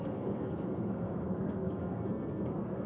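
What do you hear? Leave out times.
Dump truck's engine droning steadily with road noise while driving.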